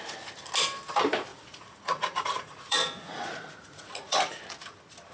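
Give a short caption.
Steel hand tools clinking, tapping and scraping against the rear parking brake shoes and their spring hardware as the shoes are worked off the backing plate. The metallic clicks come at irregular moments.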